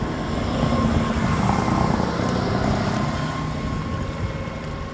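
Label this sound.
motorboat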